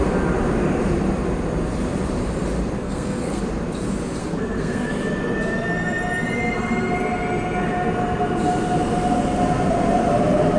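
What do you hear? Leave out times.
An electric metro train arrives at an underground platform and brakes to a stop.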